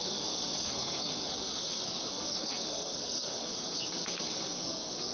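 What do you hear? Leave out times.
Rural outdoor ambience: a steady high drone of insects.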